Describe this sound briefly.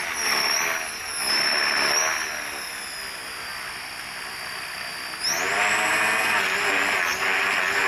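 Electric motors of a small radio-controlled flying model whining at high pitch while held in the hand, the pitch wavering with the throttle.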